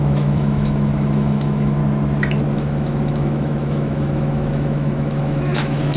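A steady low hum, with a few faint light clicks and taps as olives and shredded cheese are dropped by hand onto a tortilla pizza.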